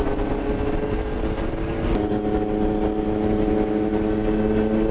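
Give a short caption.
Kawasaki Ninja 1000SX inline-four, heard from the rider's seat, pulling through the gears.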